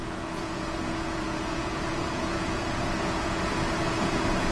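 Pet drying cabinet's fans running steadily: an even rush of blown air with a constant hum underneath.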